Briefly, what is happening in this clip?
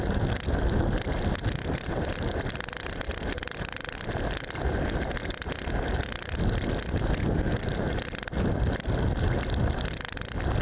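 A camera strapped to a road bike's seatpost rattling hard and continuously as the bike descends at speed, over a steady rush of wind and road noise.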